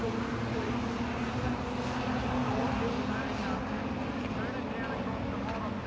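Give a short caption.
Several street stock race cars running laps of a dirt speedway oval, engines rising and falling in pitch as they pass, with an indistinct voice over the top.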